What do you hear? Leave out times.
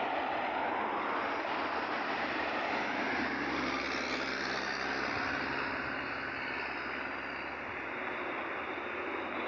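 Road traffic passing close by on a paved highway, a loud rush of engines and tyres.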